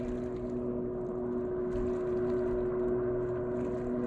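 A small motor on the fishing boat running with a steady hum of several held tones.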